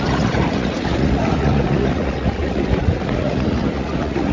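Outdoor ambience of a pedestrian square: a steady low rumble with a faint hiss and scattered voices of passers-by.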